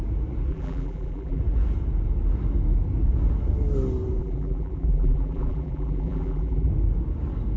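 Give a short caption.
Steady low road and engine noise inside a moving car's cabin, with a few faint knocks now and then and a brief small squeak late on.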